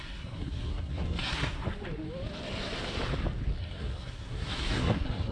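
Wind buffeting the microphone with a steady low rumble, over the hiss of skis turning through snow, which swells with each turn about every one to two seconds.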